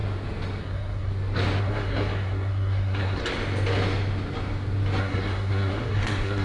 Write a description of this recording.
Dismantle the building, traffic sound, Binaural recordings, Sony PCM D100+ Soundman OKM II